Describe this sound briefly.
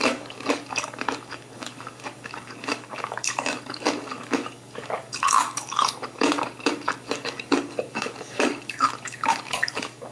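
Chewing and crunching of sugar-glazed tangerine tanghulu: the hard candy shell cracks in many irregular sharp crackles, in clusters with short lulls between bites.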